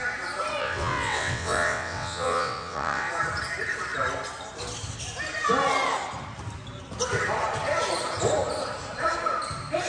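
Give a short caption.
Basketball bouncing on a hardwood gym floor amid indistinct shouts and chatter from players and onlookers, all echoing in a large gymnasium.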